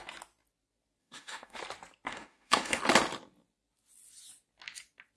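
Handling noise from a pneumatic nailer-stapler and its hard plastic carrying case: irregular rustles and knocks as a small cardboard box of staples is handled and the tool is lifted out of the case. The loudest clatter comes about two and a half seconds in.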